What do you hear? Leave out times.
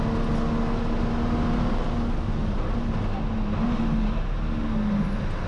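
BMW E92 335i race car's N54 twin-turbo straight-six driven hard on track, its revs climbing and dropping back again and again through the laps.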